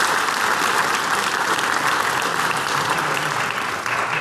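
Audience applauding steadily, the applause dying away in the last second or so.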